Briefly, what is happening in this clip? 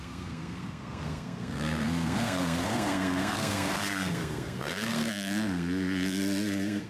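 Motocross dirt bikes ridden hard on a dirt track, engines revving up and falling back again and again as the riders accelerate, shift and take jumps.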